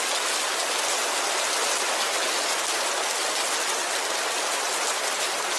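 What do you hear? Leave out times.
Steady rain falling, a continuous even hiss of many drops that neither builds nor eases, with no thunder.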